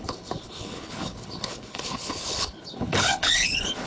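A few light knocks on wooden boards, then a plank door squeaking on its hinges as it is pulled open: a short, high, rising squeal about three seconds in.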